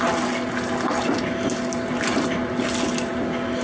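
A spatula folding lasagna noodle strips through a thick cheese and béchamel mixture in a bowl: wet squelching with irregular small scrapes and clicks, over a faint steady hum.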